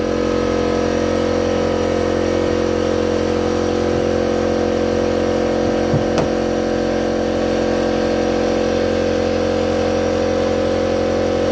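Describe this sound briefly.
A pneumatic upholstery staple gun fires a few sharp shots.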